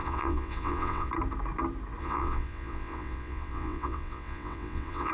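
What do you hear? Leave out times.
Low wind rumble on a mast-top camera.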